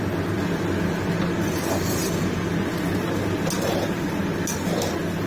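A metal spatula tossing noodles in a large metal kadai, with a few sharp clicks as it strikes the pan about three and a half and four and a half seconds in, over a steady kitchen hum.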